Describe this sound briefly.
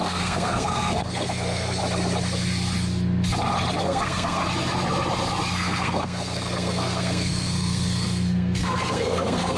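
Hypertherm Powermax 45 XP plasma cutter on a CNC table cutting thin sheet steel.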